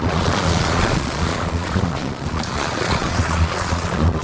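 Strong wind buffeting the microphone over the steady wash of surf on the rocks, in a choppy sea.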